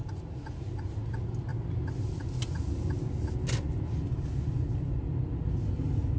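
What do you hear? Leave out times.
Steady low road and engine rumble heard from inside a car driving slowly.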